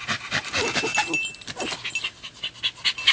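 A Jagdterrier panting rapidly, many short breaths a second.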